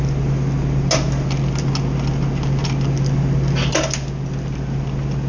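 Clicks and knocks from handling a refrigeration manifold gauge set and its hoses, with two sharper clicks, about half a second in and again about three and a half seconds in, over a steady low hum.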